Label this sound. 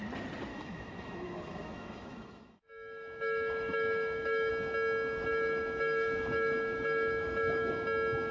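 level crossing bell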